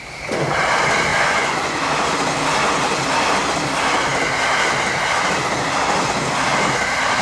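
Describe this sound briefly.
E657 series electric express train passing close by at speed.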